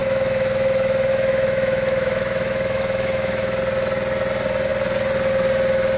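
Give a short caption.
A small engine running steadily at constant speed: an even, unbroken hum that holds one pitch.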